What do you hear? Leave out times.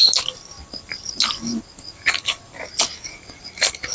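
A person eating with her fingers: scattered wet mouth clicks and lip smacks as she chews.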